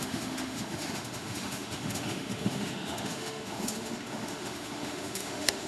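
Hoofbeats of a paint mare jogging on soft arena dirt under a rider, a steady run of muffled footfalls. One sharp click stands out about five and a half seconds in.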